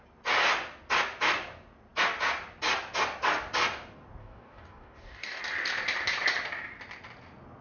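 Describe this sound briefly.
Aerosol spray paint can hissing in bursts.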